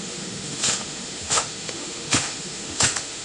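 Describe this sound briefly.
Kitchen knife chopping a green onion on a wooden cutting board.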